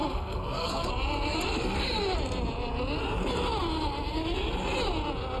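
Electric motor and gearbox whine of a WPL Toyota FJ40 scale RC crawler, rising and falling in pitch over and over as the throttle is worked over dirt and rocks, with a steady low rumble underneath.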